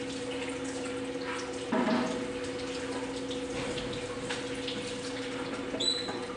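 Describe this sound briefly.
Potter's wheel humming steadily while a spinning wet clay vase is worked with a hand-held tool and clay-covered hands.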